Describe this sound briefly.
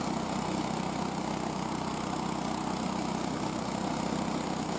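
Small single engine of a homemade motorized sled running steadily at an even speed while the sled travels.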